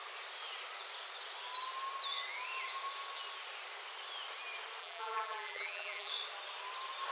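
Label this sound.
redstart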